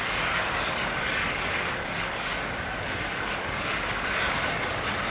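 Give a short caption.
Diesel-hauled freight train of loaded open wagons approaching, a steady engine drone with rumble from the wagons, growing slightly louder as it draws nearer.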